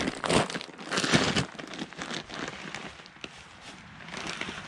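Large plastic sack crinkling and rustling as it is handled and hoisted up onto a shoulder. The rustling is loudest in the first second and a half, then drops to lighter rustles and small clicks.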